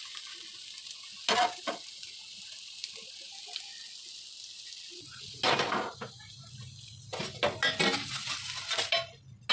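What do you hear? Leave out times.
An egg omelette frying in a nonstick pan.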